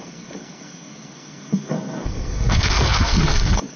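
Handling noise from a camera being moved on a kayak: a knock, then about a second and a half of loud rumbling and rustling that cuts off suddenly.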